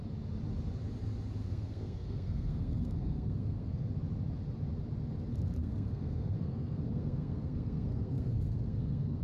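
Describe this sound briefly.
Cabin sound of a 2022 Toyota Avanza 1.3 with CVT driving in traffic: a steady low rumble of road, tyre and engine noise.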